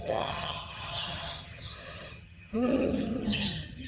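Birds calling in the garden: quick high chirps that sweep downward, then a louder, lower call in the last second or so.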